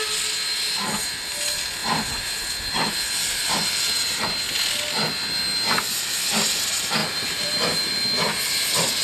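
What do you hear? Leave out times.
PB15 steam locomotive's exhaust chuffing in regular beats that gradually quicken as it gathers speed, over a steady hiss of steam.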